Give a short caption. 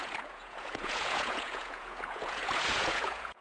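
Sea surf: waves breaking and washing up the shore in swelling, rushing surges. The same short stretch repeats.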